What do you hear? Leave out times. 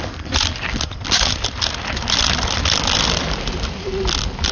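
Mountain bike ridden over a dirt woodland trail: tyres crunching over dirt and debris, with bursts of clattering and rattling from the bike as it goes over bumps, over a steady low rumble.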